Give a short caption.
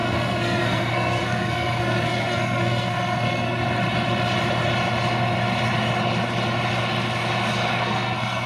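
Case IH 2166 Axial-Flow combine working under load while harvesting corn: its diesel engine, threshing rotor and corn header make a steady, loud mechanical drone with a strong low hum.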